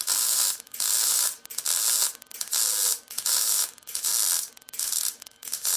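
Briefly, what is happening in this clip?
Wire-feed welder arc crackling and sputtering in short stop-start bursts, stitch-welding steel on a car chassis rail and crossmember.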